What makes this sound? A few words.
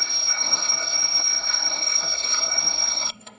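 alarm clock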